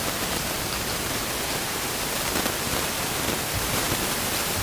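Steady hiss with no clear events, only a few faint soft ticks.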